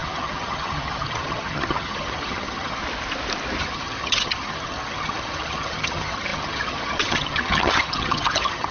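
Shallow river water running and trickling steadily, with a few short faint clicks about halfway through and again near the end.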